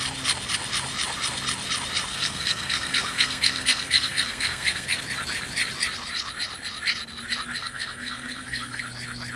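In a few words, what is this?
whetstone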